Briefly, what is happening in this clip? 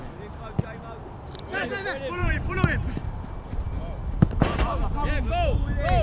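Footballers' short shouts and calls during a training drill.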